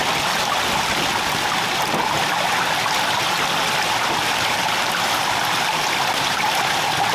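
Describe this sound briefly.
Small rocky forest stream trickling and running steadily over stones.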